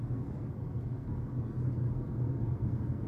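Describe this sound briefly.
Car engine and tyre noise heard from inside the cabin, a steady low hum as the car climbs a paved country road.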